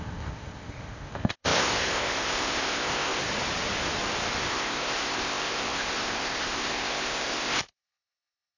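Loud, steady hiss of blank videotape static that cuts in abruptly under one and a half seconds in, after a brief burst of outdoor camcorder sound, and cuts off to silence about a second before the end.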